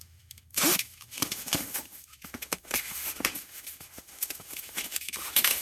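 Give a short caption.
Snap-off utility knife slitting packing tape on a cardboard box, with the tape tearing and the cardboard scraping and rustling as the box is handled.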